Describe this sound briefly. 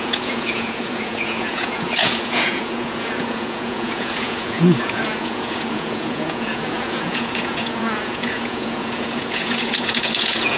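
An African elephant feeding in bushes.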